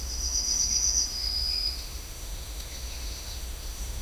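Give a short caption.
Wild birds singing in woodland.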